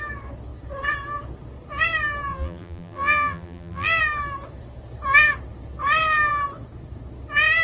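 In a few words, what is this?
cat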